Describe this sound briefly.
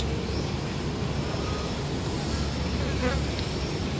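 Insects chirping over a steady low background rumble.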